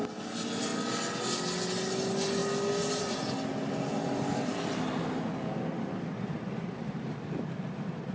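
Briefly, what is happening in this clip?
Car engines at full throttle accelerating on a highway, heard from a following car.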